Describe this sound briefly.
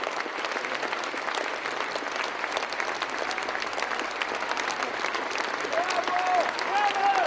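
Theatre audience applauding steadily after a ballet pas de deux, with a few voices calling out over the clapping now and then.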